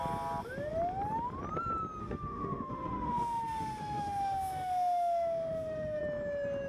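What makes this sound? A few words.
siren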